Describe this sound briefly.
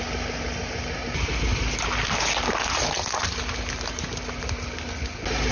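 Car tyre rolling slowly over water beads and water balloons on wet asphalt, with dense crackling and squishing as the gel beads burst and scatter, and a few single sharp snaps. The car's engine runs steadily underneath, and the sound changes abruptly a few times.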